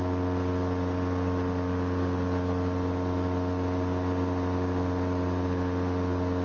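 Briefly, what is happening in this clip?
Titan Tornado light aircraft's engine and propeller running steadily in flight, heard from inside the cabin as one even, unchanging drone with a strong low hum and a stack of higher tones.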